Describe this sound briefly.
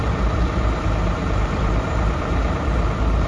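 Ford Cargo 0813 truck's diesel engine idling with a steady, pulsing low rumble.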